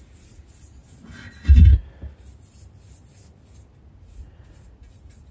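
Paintbrush brushing liquid rust converter onto a motorcycle wheel rim: soft, scratchy repeated strokes, with one dull thump about one and a half seconds in.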